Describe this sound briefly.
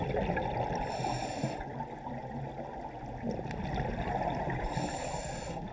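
Scuba diver breathing through a regulator underwater.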